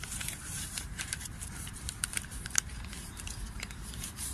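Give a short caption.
A sheet of paper being folded and creased by hand: scattered crinkles and short sharp snaps of the paper, over a steady low rumble.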